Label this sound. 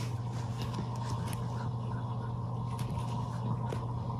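door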